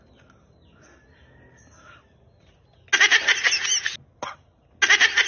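Two loud, harsh honking cries, each about a second long and about a second apart, after a quiet opening.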